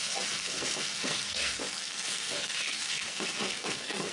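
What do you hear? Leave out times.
Fried rice sizzling in a wok while a metal spatula stirs it, giving irregular scrapes and clinks against the pan over a steady frying hiss.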